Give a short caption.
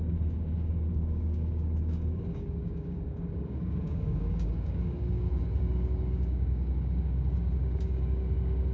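Onboard sound of a British Rail Class 170 Turbostar diesel multiple unit under way, its underfloor diesel engine running with a steady low note.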